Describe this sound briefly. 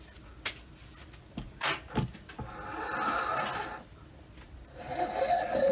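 Scattered clicks and knocks of small tools and parts being handled on a hobby workbench.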